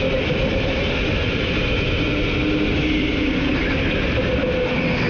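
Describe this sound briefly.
Go-kart engines running at speed over a steady rumble, their pitch drifting slightly down and back up.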